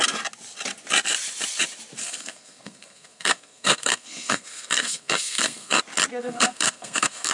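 A hand-held jigsaw blade sawing through the dry, hard shell of a gourd to cut an entrance hole: rasping back-and-forth strokes, light at first, then quicker and louder from about three seconds in at about three strokes a second.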